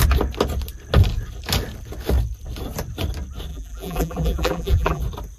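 Sliding side window of a truck camper shell being handled: an irregular run of clicks, knocks and rattles from its latch and pane.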